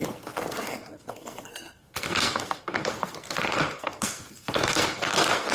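Plastic snack pouch crinkling as it is handled, in a run of irregular crackles that starts about a third of the way in after a quieter, faintly rustling start.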